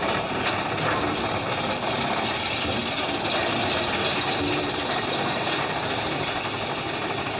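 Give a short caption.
Big Thunder Mountain Railroad mine-train roller coaster running along its track, heard from on board: a loud, steady rumble of the cars on the rails, without a break.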